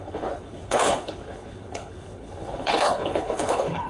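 Payen arithmometer, a 19th-century mechanical calculator, having its crank turned for a division: the gears and crank mechanism give sharp mechanical clacks, one strong one about a second in and a quick cluster of clicks around three seconds in.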